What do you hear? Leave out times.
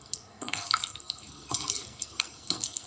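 A hand squeezing and mashing soaked, boiled tamarind in water in a steel bowl.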